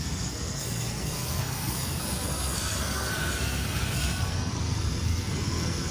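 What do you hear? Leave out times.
Steady low outdoor rumble.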